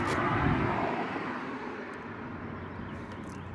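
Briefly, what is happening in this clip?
A road vehicle driving past.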